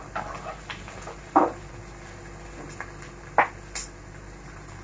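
Wooden spatula stirring onions in a metal pot: a few scattered light knocks and scrapes against the pot, the loudest about one and a half seconds in.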